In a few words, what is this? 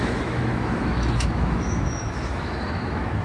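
traffic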